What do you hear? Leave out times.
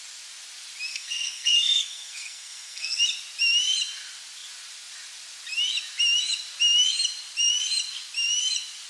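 A pair of ospreys calling while sharing a fish: short, upslurred whistled chirps given several in quick succession, in four bouts with short pauses between.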